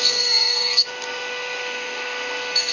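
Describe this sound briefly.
Table saw running with a steady whine.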